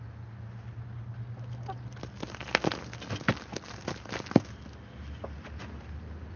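Chickens clucking in a coop, with a quick run of sharp taps and clicks close to the microphone in the middle, the loudest one near its end.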